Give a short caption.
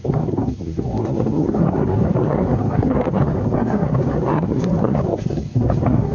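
Footsteps crunching and scuffing on a dry, leaf-littered dirt trail going downhill, close to the microphone.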